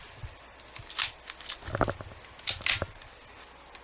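Cheap Chinese plastic spring airsoft pistol (Kang Nam, Beretta-style) being loaded and cocked by hand: four sharp plastic clicks and snaps, the last two close together near the end.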